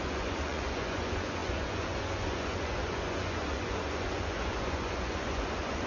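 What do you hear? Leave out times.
Loud, steady roar of rushing air and engines inside a transport aircraft's cargo hold with the rear ramp open in flight.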